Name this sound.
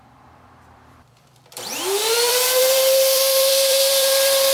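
vacuum cleaner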